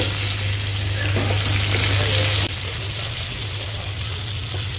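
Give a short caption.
Masala-coated whole fish deep-frying in hot oil in a non-stick pan.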